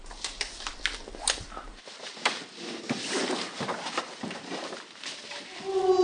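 Irregular clicking of a laptop keyboard being typed on. Near the end, a buzzing tone sounds for about a second.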